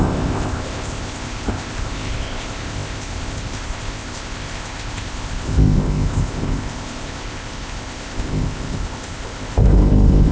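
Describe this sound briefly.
Steady rain falling, with several rumbles of thunder.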